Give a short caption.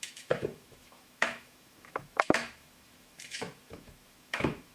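Irregular sharp taps and knocks as a kitten jumps at and bats a toy dangling on a string against a wooden door, its paws landing on a hardwood floor.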